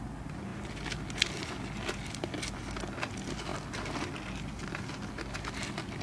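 Soil crackling and scratching in many small irregular clicks as a common rain frog burrows into it, starting about half a second in, over a low steady hum.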